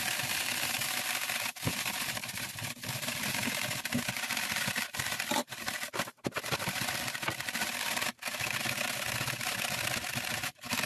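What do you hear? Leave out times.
Wire whisk rattling and scraping against the sides of a plastic measuring jug while it stirs a salty vinegar brine to dissolve the salt. The whisking runs on steadily, breaking off briefly a few times.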